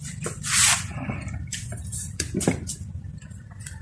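Handling noises from an electric food chopper's plastic motor lid and glass bowl being picked up and turned over: scattered clicks, knocks and rustles, the loudest about a second in, over a low steady hum. The motor is not running.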